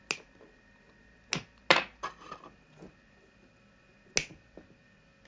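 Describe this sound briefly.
Irregular sharp clicks and clacks of a mains charger's circuit board, power cable and plastic case being handled and set down on a workbench, about sixteen in all.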